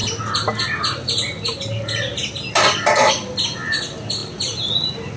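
Two sharp knocks of kitchen utensils at the cooking pan about two and a half seconds in, over a quick, even high-pitched chirping in the background.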